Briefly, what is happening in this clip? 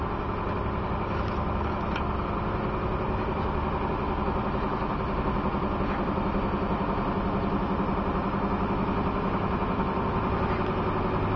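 An engine or motor running steadily at an even speed, with a constant hum and no change in pitch.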